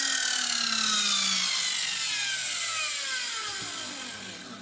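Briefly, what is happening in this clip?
Electric mitre saw cutting aluminium fly-screen frame profile.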